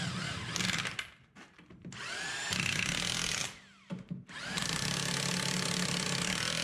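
Corded electric impact wrench hammering on a truck wheel's lug nuts. It runs in three stretches with short pauses between them.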